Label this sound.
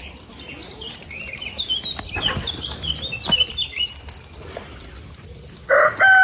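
rooster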